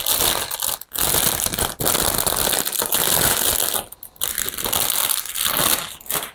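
Clear plastic plant sleeve crinkling as it is handled and pulled off a potted plant, with short breaks about half a second in and about three and a half seconds in.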